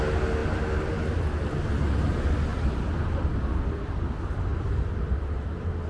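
Night city street ambience dominated by a steady low rumble, with a faint pitched hum dying away in the first second.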